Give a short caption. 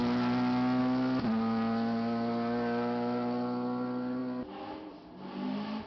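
Hill-climb race car engines at full throttle climbing the course, the revs rising and dropping sharply at each upshift, several shifts in a row.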